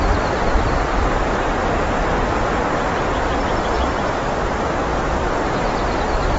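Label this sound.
wind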